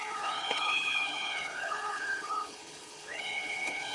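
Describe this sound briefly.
Two domestic cats caterwauling at each other in a face-off. The long, wavering howls come one after another.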